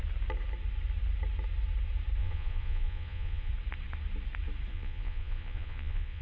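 Low steady rumble with a few faint, scattered ticks.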